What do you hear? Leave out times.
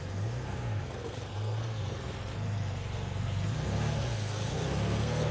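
Can-Am side-by-side UTV's engine revving up and down over and over as it drives through mud.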